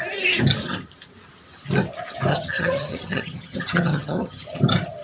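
A nursing sow and her suckling piglets: short low grunts come every half second to a second, with higher pig noises between.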